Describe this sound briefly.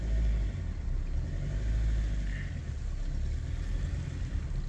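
Car engine running steadily at low revs, a low rumble heard from inside the cabin while the car creeps along.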